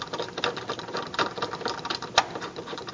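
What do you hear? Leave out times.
Hand ratchet with a T50 Torx bit clicking rapidly and unevenly as a bolt is backed out.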